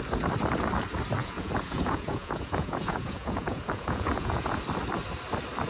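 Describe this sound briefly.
Heavy earthmoving machinery working.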